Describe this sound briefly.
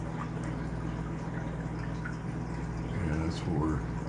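Aquarium air stones and filter bubbling steadily in the tank, over a low steady hum.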